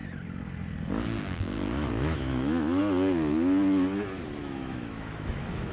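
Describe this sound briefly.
Motocross bike engine revving hard and backing off again and again, its pitch rising and falling as the throttle opens and shuts, with sudden drops where the throttle is chopped.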